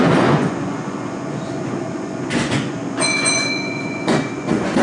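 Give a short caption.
Sliding passenger doors of a Kintetsu 1220 series train closing.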